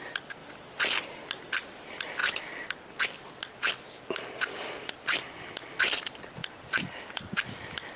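Steel fire striker scraped hard and fast down a ferrocerium rod (fire steel) to throw sparks into tinder: a quick, uneven series of sharp scraping strikes, about three a second.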